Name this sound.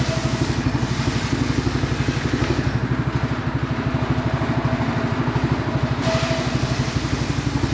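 circular saw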